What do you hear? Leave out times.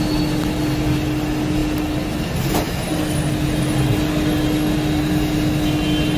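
Hot air rework station blowing steadily.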